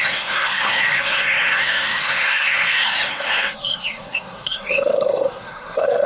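European turtle dove purring: three deep rolling notes about a second apart, starting about four and a half seconds in, with small birds chirping above them. Before that, a soft rustling noise.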